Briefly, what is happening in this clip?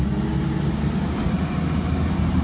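Mustang MTL325 compact track loader's diesel engine running under load while pushing dirt, its pitch dipping and rising again several times as the load changes.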